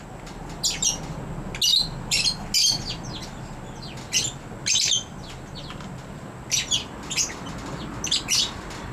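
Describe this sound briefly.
African lovebirds giving short, sharp, high-pitched chirps, about two dozen at irregular intervals, some in quick pairs.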